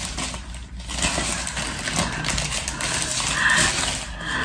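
Soft white protective wrapping rustling and crinkling as a handheld gimbal is pulled out of it by hand.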